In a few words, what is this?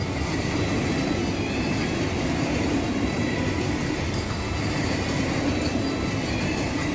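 train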